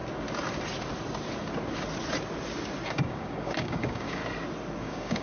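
Plastic retaining clips of a Volvo XC40 center console control panel snapping loose as the panel is pulled out by hand: a few sharp clicks, the loudest about three and a half seconds in, over a steady background hiss.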